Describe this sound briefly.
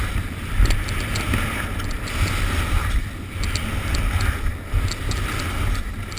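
Skis scraping and hissing over packed snow and small moguls during a downhill run, with wind buffeting the action camera's microphone. A few sharp knocks stand out.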